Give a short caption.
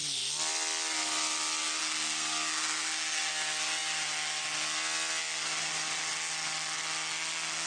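Electric string trimmer running.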